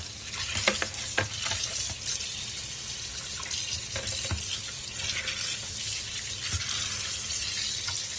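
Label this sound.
water tap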